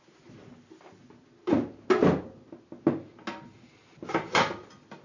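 Cassette deck cabinet and its wood-grain top cover being handled on a table as the cover is taken off: a series of about six knocks and clunks, the loudest about two seconds in and another pair around four and a half seconds.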